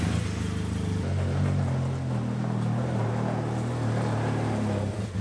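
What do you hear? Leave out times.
A few knocks as the driver climbs into an Arctic Cat Wildcat Sport 700 side-by-side.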